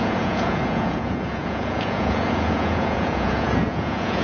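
Steady outdoor city noise: a continuous low rumble of traffic mixed with wind buffeting the microphone.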